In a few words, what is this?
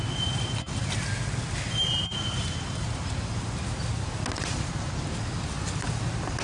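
ambience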